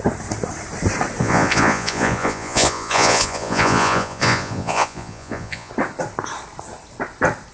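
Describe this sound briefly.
A small child's soft breathing and snuffles, mixed with rustling of bedding and a hand moving over the child, in short irregular bursts.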